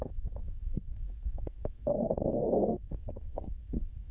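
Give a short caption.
A hungry human stomach growling and gurgling on an empty stomach after exercise: a string of irregular gurgles and rumbles.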